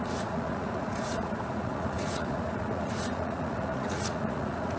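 Kitchen knife slicing a leek into thin strips on a wooden cutting board: a short, soft scraping stroke about once a second, six in all, over a steady low background hum.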